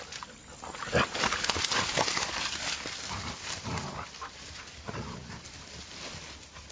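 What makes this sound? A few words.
dog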